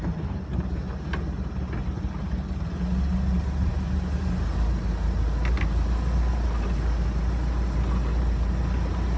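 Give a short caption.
Small fishing boat's engine running steadily at trolling speed.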